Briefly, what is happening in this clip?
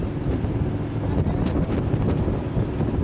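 Wind buffeting the microphone aboard a moving boat, a steady loud low rumble, with the boat's engine hum and water underneath.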